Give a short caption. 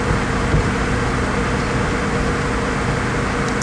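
Steady low hum and hiss of room or computer noise.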